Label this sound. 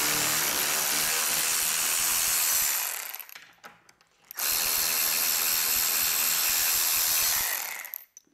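electric ratchet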